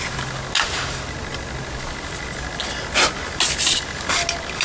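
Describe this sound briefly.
Handling and footstep noises on a gritty rock floor: scattered clicks, scrapes and rustles.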